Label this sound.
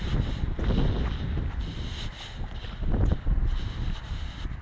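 wind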